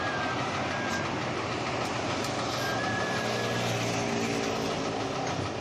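Boom crane truck's engine running steadily, getting a little louder in the middle, with a faint high whine that comes and goes.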